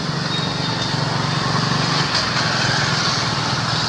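A steady low engine-like hum, with a steady high hiss above it.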